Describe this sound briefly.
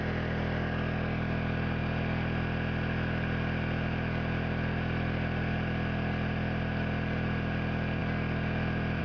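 Honda EU2000i inverter generator's engine running steadily under a heavy load of a space heater and a hair dryer drawing around 2,000 watts, its pitch and level holding even with no sign of overload.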